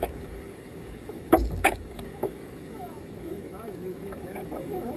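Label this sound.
kayak paddle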